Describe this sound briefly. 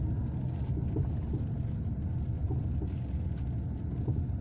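Steady low rumble of a Mercedes-Benz O500 RSD coach under way, heard from inside the passenger cabin: diesel engine and road noise mixed.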